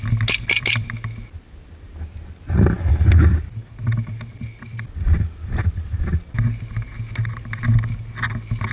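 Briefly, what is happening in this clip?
TGC/BOYi Custom SC-L SQD airsoft replica rifle firing several short full-auto bursts of rapid, evenly spaced shots, with some single shots in between.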